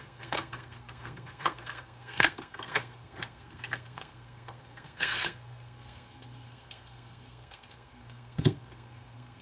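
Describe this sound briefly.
A stack of plastic cards being handled in and out of a plastic card-dispenser hopper: scattered light clicks, taps and rubs.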